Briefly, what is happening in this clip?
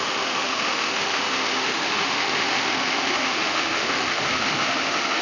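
Duramax 6.6-litre V8 turbo diesel idling steadily, heard close up under the open hood.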